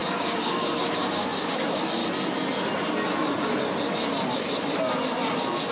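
Steady hiss of compressed air from an airbrush spraying paint, with a faint rapid flutter in the hiss.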